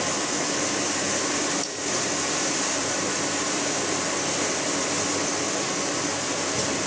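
Steady hum and hiss of workshop machinery running, with a single sharp metallic click about one and a half seconds in as the crankshaft is adjusted in the crankshaft grinder's chuck.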